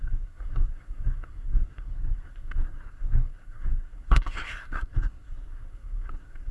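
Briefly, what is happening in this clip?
Wind buffeting the camera's microphone, with a few sharp knocks and clatters.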